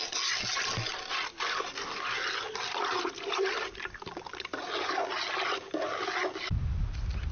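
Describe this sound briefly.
Ice cream mix being stirred in a metal pot: a utensil scrapes and clinks rapidly against the metal, with a steady ringing tone from the pot, in two long spells.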